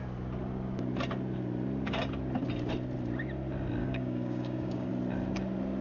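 A vehicle engine running steadily, its pitch shifting slightly a couple of times, with a few light knocks and ticks.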